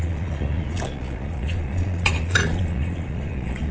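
Three light clicks of cutlery against a plate, one about a second in and two close together a little past the middle, over a steady low hum.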